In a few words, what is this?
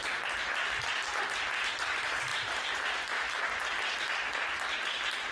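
applause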